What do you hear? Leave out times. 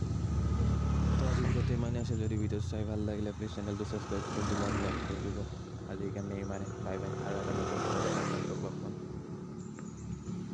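Road traffic passing by one vehicle after another.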